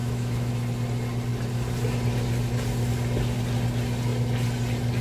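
Ground beef browning in a pot, sizzling and bubbling steadily, over a steady low hum.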